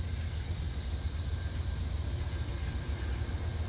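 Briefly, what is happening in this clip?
Amtrak Superliner bilevel passenger cars rolling past at close range: a steady rumble of steel wheels on the rails with a rushing noise, and no break in it.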